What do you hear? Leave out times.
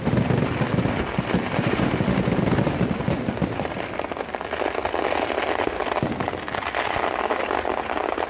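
Kerala temple-festival fireworks (vedikkettu) going off in a continuous barrage of rapid bangs and crackling.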